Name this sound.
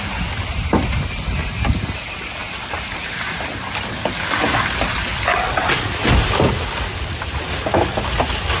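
water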